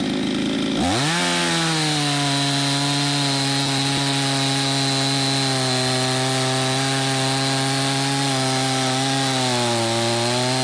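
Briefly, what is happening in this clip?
AL-FA ALGC49 two-stroke petrol chainsaw cutting through a spruce log at high revs, its pitch sagging and wavering under load.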